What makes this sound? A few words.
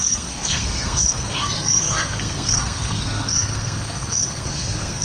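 insect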